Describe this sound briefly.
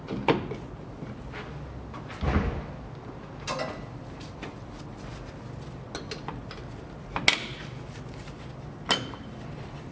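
Rear drum brake shoes, return springs and hold-down parts being worked off a steel backing plate by hand and tool: irregular metallic clicks and clinks.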